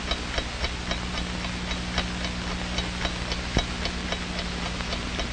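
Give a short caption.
Mechanical alarm clock ticking steadily and evenly over a constant low hum.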